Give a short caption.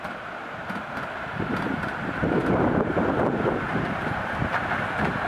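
Ride-on miniature garden-railway train rolling past close by.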